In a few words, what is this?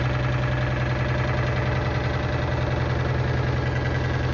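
diesel engine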